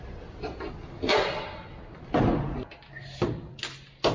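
Sharp knocks and clunks from working on a Mercedes Sprinter's front door as its trim is stripped to get at the window glass, about five of them, the loudest a little past halfway.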